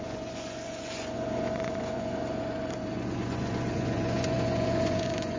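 Truck-mounted salt spreader running: a steady motor whine over a low mechanical hum as it feeds rock salt.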